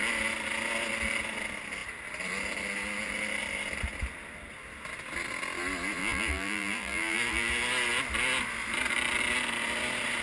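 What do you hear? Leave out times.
Motocross bike engine revving up and dropping back again and again as the rider accelerates and shifts along a dirt track, heard from the rider's camera with low rumble on the microphone.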